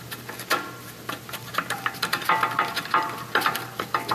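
Irregular metallic clicks and taps of disc brake pads being worked out of a brake caliper, some taps ringing briefly.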